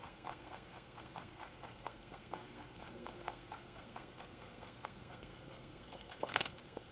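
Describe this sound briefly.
Mini rex rabbit chewing baby carrots: a quick, steady run of small crunching clicks.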